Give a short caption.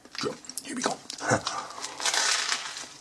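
Close-up chewing of a mouthful of döner in toasted sesame flatbread.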